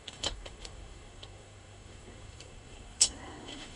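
Small plastic clicks and taps from a cassette shell and its tape spools being handled, with a louder click about three seconds in followed by a brief scratchy rustle.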